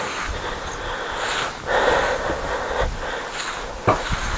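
A man breathing hard from exertion: hissy breaths about every second and a half to two seconds, with one sharp click about four seconds in.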